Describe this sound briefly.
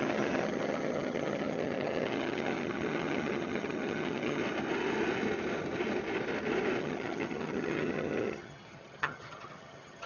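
Gas stove burner flame burning under whole tomatoes roasting directly on the grate, their skins sizzling and popping as they char.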